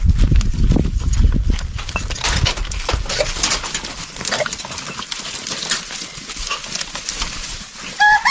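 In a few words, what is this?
goat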